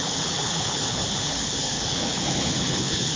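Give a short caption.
Steady, high-pitched drone of forest insects, unchanging throughout.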